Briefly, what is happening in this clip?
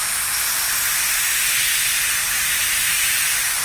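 Iwata Revolution airbrush spraying, compressed air hissing through the nozzle.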